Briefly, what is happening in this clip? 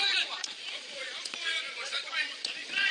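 Footballers shouting short calls to each other across the pitch, with a few sharp smacks of the ball being kicked.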